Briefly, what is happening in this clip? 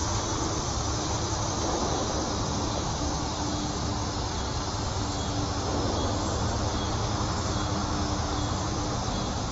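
A steady, high insect chorus trills over a low rumbling background.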